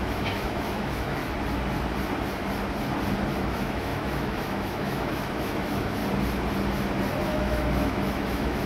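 Steady low background noise with a faint low hum; no distinct sound event stands out.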